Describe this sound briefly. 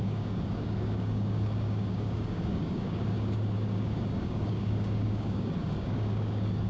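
Jet airliner cabin noise with the engines running.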